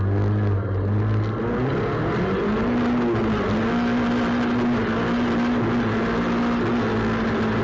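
Rallycross race car's engine running loud at high revs, heard from on board: the pitch shifts over the first two seconds, then holds steady at full throttle from about three seconds in.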